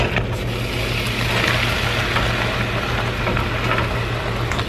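Bacon strips sizzling in a frying pan as more raw strips are laid in: a steady hiss with a few small pops, over a low steady hum.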